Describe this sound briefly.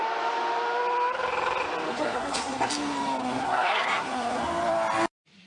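Rally car engine at high revs under hard acceleration.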